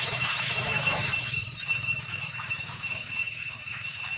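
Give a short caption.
Insects droning steadily in several high unbroken tones over a low steady rumble.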